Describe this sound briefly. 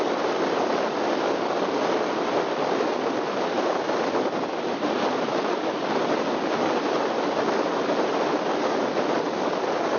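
Powerboat running at speed: a loud, steady rush of wind on a bow-mounted camera with water noise, unbroken throughout.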